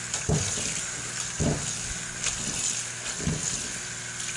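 Tap water running steadily into a stainless steel sink and mesh strainer while a hand rinses and squeezes cooked rice vermicelli. A few soft knocks come about half a second, a second and a half, and three and a half seconds in.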